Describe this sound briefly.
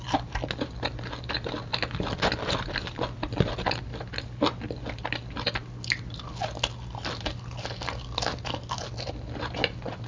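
Close-miked crunching and chewing of parmesan-crusted roasted vegetable slices: many small, irregular crisp crunches.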